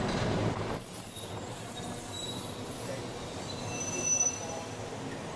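Red articulated trolleybus passing close by, followed by a thin, high-pitched squeal made of several steady tones.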